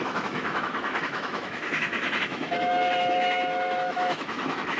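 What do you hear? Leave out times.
Steam train running, heard from an open carriage window: the Hunslet 0-6-0 saddle tank locomotive's exhaust and the carriage wheels clicking over the rail joints.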